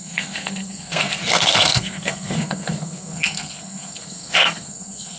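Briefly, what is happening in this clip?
Hands handling a truck's wiring harness.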